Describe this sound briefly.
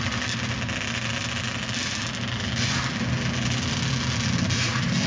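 Drag vehicle engine running at a fairly steady idle, with a few sharp clicks.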